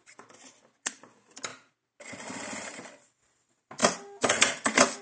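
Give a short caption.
Domestic sewing machine stitching in two short runs.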